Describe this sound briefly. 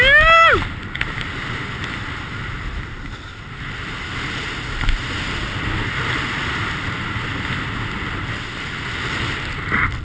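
Snowboard riding through deep powder: a steady rush of wind and snow on a helmet camera.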